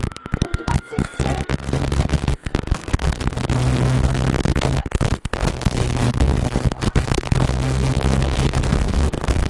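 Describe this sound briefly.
Rally car engine driven hard, heard from inside the cockpit.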